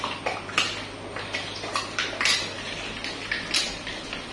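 Dogs crunching and chewing chicken bones on a tabletop: irregular sharp crunches and clicks, a few every second.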